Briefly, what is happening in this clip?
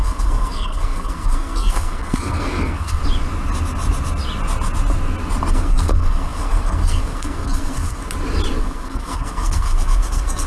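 A pencil scratching on paper as outline lines are drawn in many short and longer strokes, over a low rumble.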